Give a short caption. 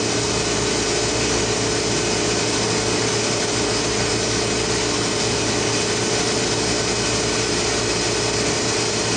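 Steady mechanical drone from the vacuum pumps and ventilation around a plasma etch system, with a constant mid-pitched hum running through it.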